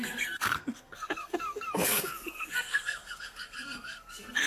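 People laughing in short quick pulses, with two sharp knocks and a high wavering tone running underneath.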